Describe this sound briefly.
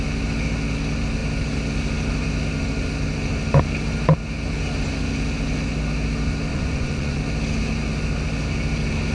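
Axis T22 wake boat's inboard engine running steadily under way, with water rushing from the churning wake.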